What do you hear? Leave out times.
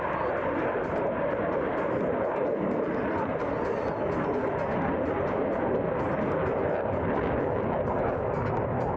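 An F-16 Fighting Falcon's jet engine during an aerobatic display pass.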